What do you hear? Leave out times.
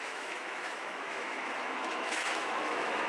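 A passing vehicle.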